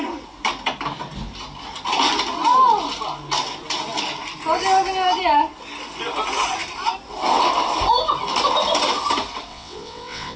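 Voices of several people in amateur video clips playing back, over background noise, with a few sharp knocks about half a second in.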